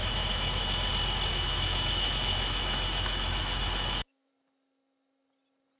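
A tractor's diesel engine idling steadily, then the sound cuts off abruptly to near silence about four seconds in.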